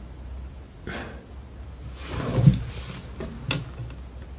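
A man breathing close to the microphone: a short breath about a second in and a longer breath out from about two to three seconds in, with two faint clicks near the end.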